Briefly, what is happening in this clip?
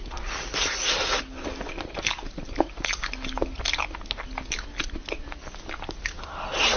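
Close-miked eating of a soft mousse cake: wet chewing, lip smacks and many short clicky bites throughout.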